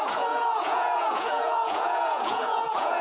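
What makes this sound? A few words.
crowd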